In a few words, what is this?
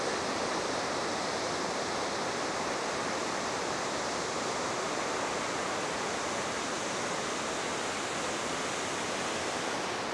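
creek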